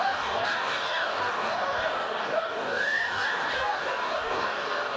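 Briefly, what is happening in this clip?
Studio audience laughing.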